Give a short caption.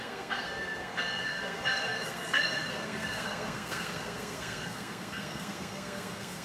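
NJ Transit commuter train arriving at a station.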